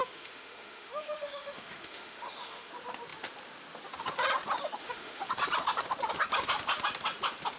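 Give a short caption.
Chickens clucking.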